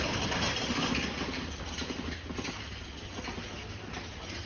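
Roller coaster train running along its track in the dark: a steady low rumble with rushing, clattering noise, loudest in the first second or so and easing slightly after about two seconds.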